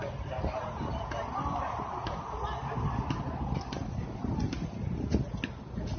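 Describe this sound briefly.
Busy street ambience: crowd voices and traffic noise.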